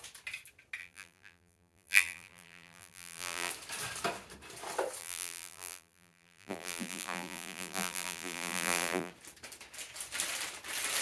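Unboxing handling noise: cardboard and packaging rustling with a sharp knock about two seconds in, then a long stretch of plastic wrap crinkling as the wrapped metal antenna elements are lifted out of the box.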